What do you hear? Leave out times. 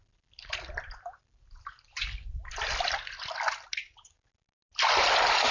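Hands groping and stirring in shallow muddy water and mud: irregular splashing and squelching, starting after a short silence.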